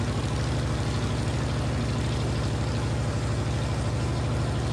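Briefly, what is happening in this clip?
A freshly built small-block V8 on an engine run stand runs steadily at a fast idle of roughly 2,000 RPM through open headers during its break-in run.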